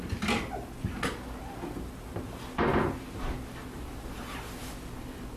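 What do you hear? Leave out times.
Household kitchen sounds: scattered knocks and clicks like cupboard doors and dishes being handled.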